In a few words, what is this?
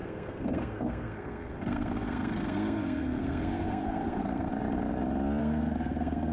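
dirt bike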